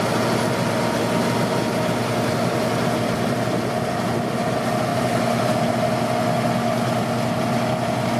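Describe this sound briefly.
John Deere 975 combine harvester running steadily while harvesting barley: the diesel engine and threshing machinery make a continuous hum.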